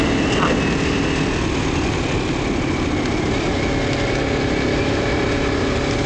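Motorcycle riding at a steady cruising speed: an even engine hum under a constant rush of wind and road noise.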